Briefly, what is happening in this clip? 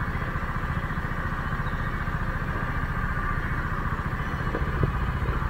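Go-kart engine running steadily as the kart drives around the track, heard from on board.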